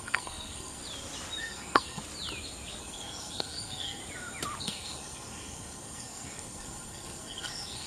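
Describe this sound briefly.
Outdoor ambience of many small birds chirping, short falling chirps scattered throughout, over a steady high-pitched whine.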